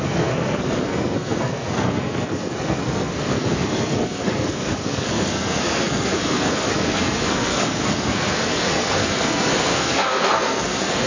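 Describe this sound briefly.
River water rushing steadily over rocks and rapids: a constant, even rush of flowing water.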